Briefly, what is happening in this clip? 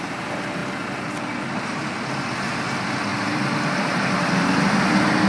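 Diesel engines of a Hitachi 130 excavator and a concrete mixer truck running steadily.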